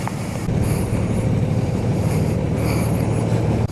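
Soft scraping of a shovel in gravelly soil, faint, over a low steady rumble that cuts off abruptly near the end.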